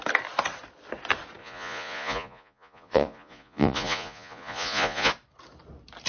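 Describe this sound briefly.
Box packaging of a model airliner crinkling and rustling as it is handled and the model is pulled out, with a few light knocks.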